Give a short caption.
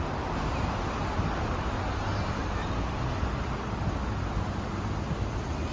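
City street ambience: a steady rumble of road traffic, with no single event standing out.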